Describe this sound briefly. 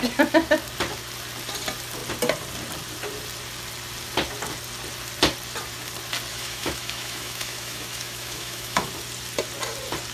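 Sausage and spinach sizzling steadily in a skillet, with scattered knocks and scrapes of a spatula working stuck gnocchi out of a saucepan into the pan.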